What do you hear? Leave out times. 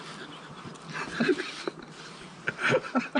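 Men laughing helplessly in breathy, wheezing gasps.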